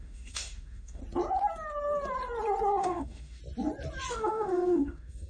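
An animal giving two long, drawn-out calls, each falling in pitch, with a sharp click about half a second in.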